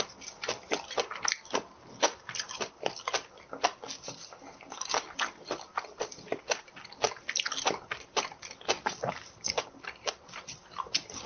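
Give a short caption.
Close-miked chewing of crunchy seafood, beginning with a mouthful of deep-fried herring roe: a fast, irregular run of crackling, wet clicks.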